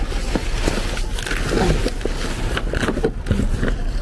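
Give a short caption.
Plastic rubbish bags, plastic film and cardboard rustling and crinkling as gloved hands rummage through a full waste bin, with irregular crackles and knocks over a steady low rumble.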